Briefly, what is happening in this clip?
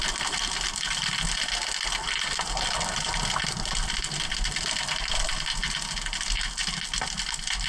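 Underwater ambience over a rocky seabed: a dense, irregular crackle of fine clicks, the kind of crackling typically heard on a Mediterranean reef, recorded underwater through the camera's housing.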